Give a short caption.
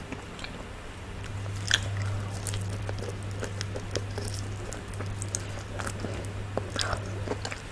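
Close-up eating of crispy fried chicken: biting into the breaded coating and chewing, a steady string of small crunches and clicks.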